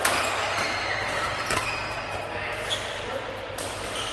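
Badminton rackets striking a shuttlecock in a large indoor hall: two sharp cracks about a second and a half apart, with a fainter one later, over a steady low hum.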